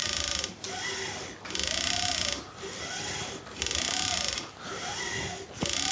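EasyRig Minimax support line paying out and drawing back in as a camera rig is pulled up and down. It makes an even, repeating zipping whir about once a second, alternating a louder hissing stroke with a softer one whose tone rises and falls. The sound is consistent from stroke to stroke, a sign that the line runs smoothly.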